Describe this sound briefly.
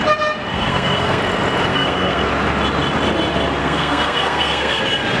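Busy street traffic.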